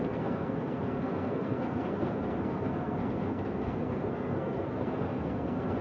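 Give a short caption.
DSB MH diesel-hydraulic shunting locomotive heard from its cab, with its engine running steadily as it rolls slowly over the rails. A few faint rail clicks come through.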